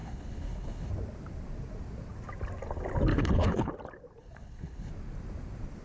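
Water heard through a GoPro's microphone during an underwater swim: a low, muffled rumble of moving water, with a loud rush of splashing about three seconds in, typical of the camera breaking the surface.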